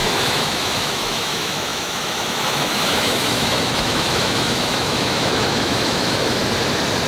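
Ocean surf washing against a rocky shore: a steady rush of water with no distinct breaks or impacts.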